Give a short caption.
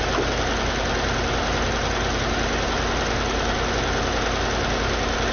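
2015 Ford F-150 engine idling steadily, running again after a crank-no-start caused by a loose fuse-panel terminal.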